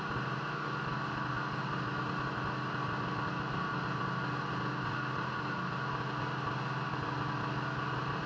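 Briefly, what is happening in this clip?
Engine-driven pressure washer running steadily with the water spray hissing.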